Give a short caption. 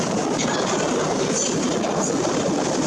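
Steady noise on board a moving harbour ferry: the boat's engine running and water rushing along the hull, with no change in pace.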